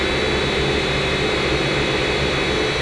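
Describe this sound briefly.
Syma X5C quadcopter's small brushed motors and propellers whining steadily, loud and close as heard through its onboard camera; the pitch wavers a little as the throttle changes.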